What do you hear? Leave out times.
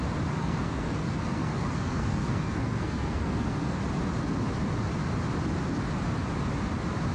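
Loud, steady rush of wind over the microphone of a camera mounted on an aircraft in flight.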